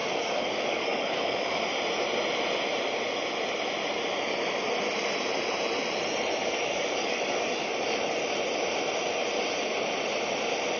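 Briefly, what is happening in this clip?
Gas blowtorch flame burning with a steady roar, heating a small crucible to melt down silver.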